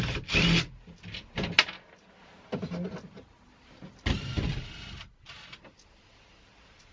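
Cordless drill-driver running in two short bursts with a motor whine, backing screws out of a roof vent's plastic trim frame. Scattered clicks and knocks follow, with a louder clatter about four seconds in.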